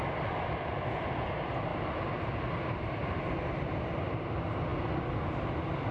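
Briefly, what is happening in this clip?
Twin-engine Boeing 737 jet airliner on its takeoff roll at takeoff thrust.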